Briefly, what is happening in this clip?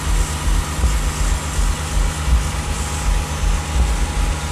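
Wood-Mizer LT40 Wide bandsaw mill running and sawing through a butternut log.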